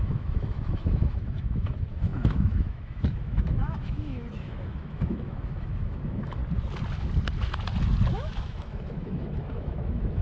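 Wind buffeting the microphone over small waves slapping against an aluminium boat hull, with scattered sharp knocks; brief faint voice fragments now and then.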